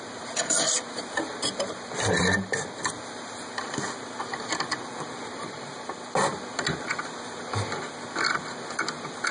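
Irregular clicks and knocks of a steel wire and metal hooks being handled on a homemade wire-twisting jig as it is set up to put a barrel twist in lure wire. The loudest knocks come about two seconds in and again about six seconds in.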